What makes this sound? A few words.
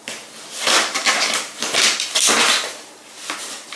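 cat tunnel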